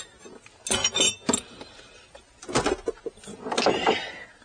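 Scattered short metallic clicks and clinks in a few small clusters, from hand tools and metal battery fittings being handled during removal of a car battery.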